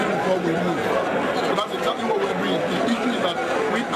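Speech: a man talking into reporters' microphones over the chatter of a crowd around him.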